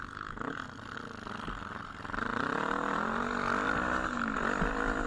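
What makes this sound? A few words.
ATV engine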